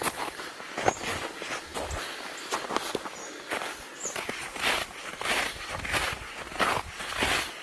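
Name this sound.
footsteps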